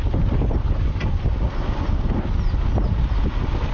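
Wind buffeting the microphone of a camera carried on a moving motorcycle: a loud, uneven low rumble, with the ride's road and vehicle noise mixed in underneath.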